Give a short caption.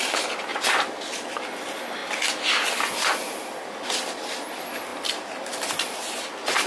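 Paper pages of a bound report being turned and handled by hand: a few short, sharp rustles and swishes.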